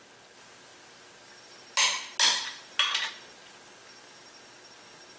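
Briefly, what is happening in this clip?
Click-type torque wrench ratcheting on the main bearing cap bolts of a small-block Chevy 350 and clicking as each bolt reaches its 50 ft-lb setting.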